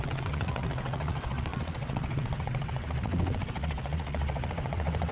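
Helicopter running close by, a loud steady drone with a fast, even pulsing.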